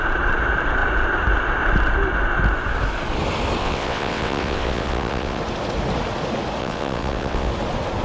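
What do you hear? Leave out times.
Steady rush of a mountain stream pouring over cascades into a rock pool, with wind rumbling on the microphone.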